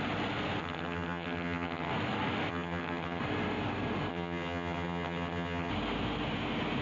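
Thunder Tiger Mini Titan SE electric RC helicopter running steadily, its rotor blades and motor giving a constant drone with a steady hum, while it hovers low and settles onto the grass with the rotor still turning.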